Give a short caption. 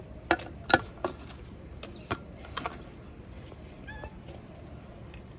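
Okra pods being dropped by hand into a stainless-steel soup pot, with a handful of sharp clicks and knocks against the pot and serving plate over a low steady hum.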